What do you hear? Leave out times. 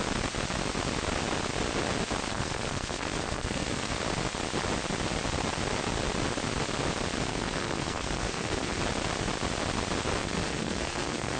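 Amplified electrical noise of an old East German Miniplast silicon transistor: a hiss broken by random popcorn-like pops and crackles, the random telegraph noise of the part.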